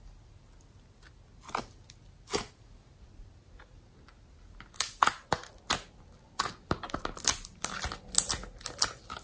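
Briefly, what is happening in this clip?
Hand-worked slime being squeezed and pulled apart, giving runs of sticky pops and clicks.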